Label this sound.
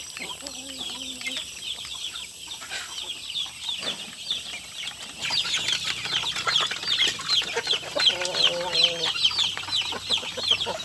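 chicks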